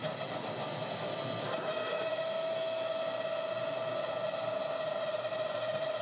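Steady mechanical whine over a hiss from the hydraulics lowering a Goodyear FG-1D Corsair's main landing gear during a gear swing. The whine grows stronger about two seconds in.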